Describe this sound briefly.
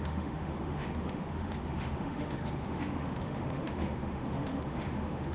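Irregular light clicks and ticks from a tatting shuttle and thread being handled while double stitches are worked, over a faint low steady hum.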